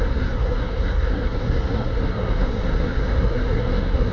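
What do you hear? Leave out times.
KTM 390's single-cylinder engine running at a steady cruise.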